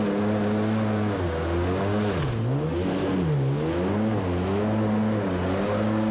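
A motor engine running loudly, its pitch holding steady, then dropping and rising again twice near the middle as it is revved down and up.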